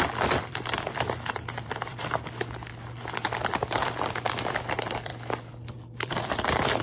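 Foil potato chip bag crinkling as it is handled and turned over, with a short pause about five and a half seconds in.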